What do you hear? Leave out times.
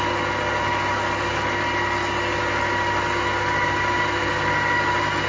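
Stand mixer with a wire whisk running at low speed through cake batter, with a few light clicks.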